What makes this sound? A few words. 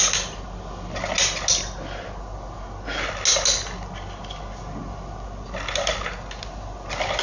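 cat toy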